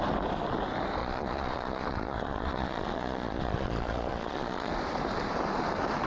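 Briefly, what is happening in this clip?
Onewheel electric board's tyre rolling over a desert gravel trail: a continuous crunching hiss from the gravel, with gusts of wind buffeting the microphone in low rumbles now and then.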